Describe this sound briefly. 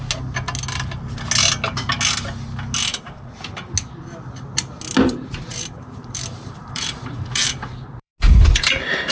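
Ratchet wrench clicking in short, irregular runs while header bolts are run in.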